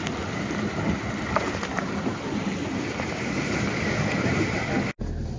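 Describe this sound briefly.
Light rain falling on a lake around a pedal boat, heard as a steady even noise with faint ticks of drops.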